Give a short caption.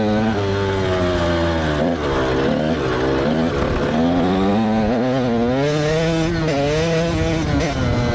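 Dirt bike engine revving up and down over and over as the rider accelerates and rolls off around a dirt track, heard close up from on the bike.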